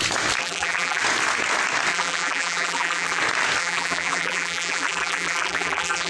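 An audience applauding, breaking out suddenly and holding steady.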